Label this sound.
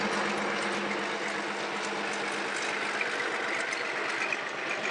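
diesel train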